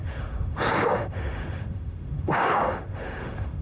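A man's sharp, forceful exhalations with the effort of kettlebell swings, twice, about a second and three quarters apart.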